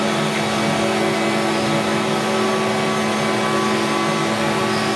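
Four-spindle rotary CNC router running steadily as its spindles cut wooden cabriole-leg blanks: an even machine drone with several held tones.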